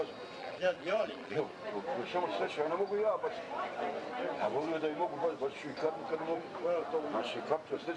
September 1996 - Bosnia after war. Recorded on a compact cassette and a big tape recorder !
In the center of Sarajevo and near the Baščaršija, people are happy. Everybody is in streets, drinking mint tea and discussing.